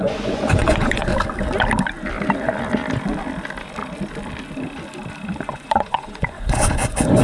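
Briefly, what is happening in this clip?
Scuba diver breathing underwater through a regulator.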